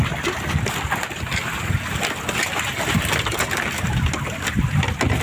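Wind buffeting the microphone over the wash of the open sea, with a few light knocks and rustles scattered through.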